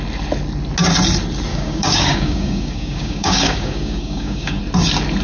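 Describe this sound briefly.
Metal tongs tossing egg noodles and vegetables in a stainless steel pan, clinking against the pan a dozen or so times at irregular intervals, over a faint steady frying sizzle.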